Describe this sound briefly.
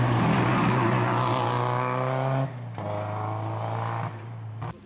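Subaru Impreza rally car's flat-four engine driven hard through corners: the revs climb and drop again and again as it shifts gears and lifts off. The sound breaks off abruptly a few times and picks up on another pass.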